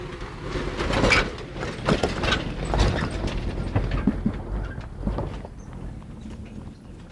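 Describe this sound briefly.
Off-road jeep jolting over a rough trail.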